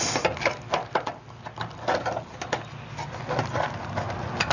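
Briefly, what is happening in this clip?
Hand snips cutting thin painted aluminium trim, a string of irregular clicks and snaps as the blades bite and the sheet flexes.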